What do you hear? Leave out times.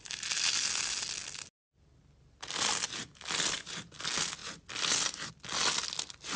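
Slime squeezed, stretched and poked by hand.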